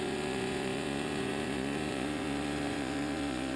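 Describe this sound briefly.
Aermacchi Ala d'Oro 350 single-cylinder four-stroke racing motorcycle at racing speed, heard from onboard over wind rush.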